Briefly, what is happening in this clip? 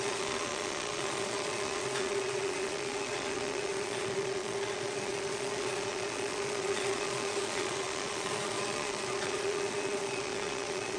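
Océ Arizona UV flatbed printer running as it prints, a steady machine whir with a strong constant hum tone.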